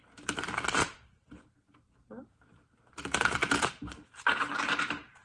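A deck of tarot cards being shuffled by hand in three noisy bursts of about a second each: near the start, in the middle and towards the end.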